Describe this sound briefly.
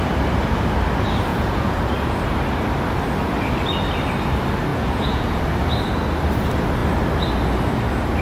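Outdoor ambience: small birds chirping in short, scattered calls over a steady low rumble.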